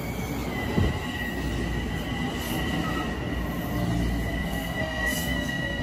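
Metro-North commuter train pulling into the station along the platform, its cars rumbling past close by. A sharp knock comes about a second in, and from then on a steady high-pitched tone rides over the rumble.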